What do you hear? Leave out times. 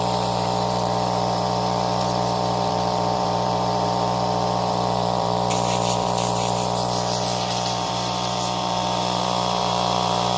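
Air compressor running with a steady mechanical hum, while a blow gun gives bursts of hissing compressed air to blow dirt off a chainsaw.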